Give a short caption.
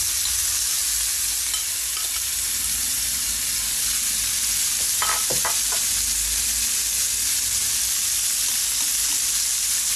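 Marinated chicken breast laid into a hot, oiled non-stick grill pan.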